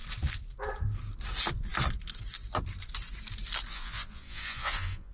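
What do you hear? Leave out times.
Kitchen knife cutting an onion on a plastic chopping board.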